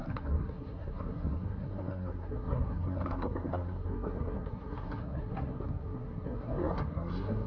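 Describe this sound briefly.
Jeep Wrangler's engine running at low revs, its pitch stepping up and down as it crawls over a rocky trail, with scattered sharp knocks and clunks from rocks under the tyres and the suspension.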